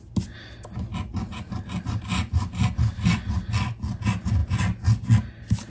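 A coin scratching the coating off a paper scratch-off lottery ticket in quick, repeated back-and-forth strokes.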